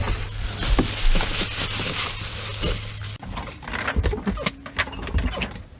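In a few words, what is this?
bicycle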